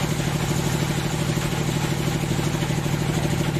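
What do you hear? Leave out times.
Sawmill band saw running steadily, a continuous machine drone from its drive with the blade spinning.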